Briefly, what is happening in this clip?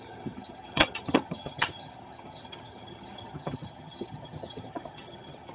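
A cat playing with toys on a hard floor makes a few scattered light knocks, clicks and rattles.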